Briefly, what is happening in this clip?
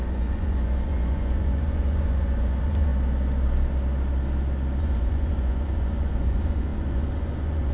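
A car's engine and tyre noise at low speed, picked up from inside the cabin by the dashcam microphone.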